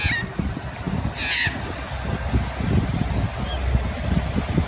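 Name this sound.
magpie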